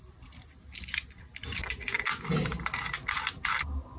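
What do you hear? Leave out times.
Metal cigar torch lighter being handled: sharp clicks and small metallic clinks from its lid and detachable keychain parts.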